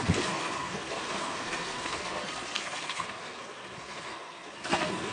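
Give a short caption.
Water splashing and sloshing as an elephant thrashes and rolls in a muddy waterhole.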